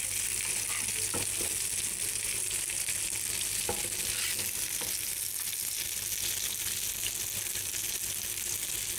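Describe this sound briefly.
Potato and chicken cutlets sizzling steadily as they shallow-fry in a little oil in a nonstick frying pan. A metal slotted spatula scrapes and taps against the pan a few times as the cutlets are moved about.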